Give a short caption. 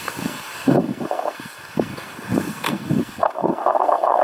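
Scattered knocks and rubbing from a handheld camera being carried along a pier, with footsteps and wind on the microphone.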